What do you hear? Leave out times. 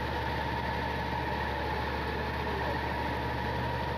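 Tractor engine running steadily, driving the water tanker's centrifugal pump as water is sprayed out through a hose.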